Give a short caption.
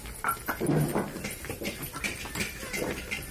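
Bricks knocking together in short sharp clacks as they are picked up and stacked.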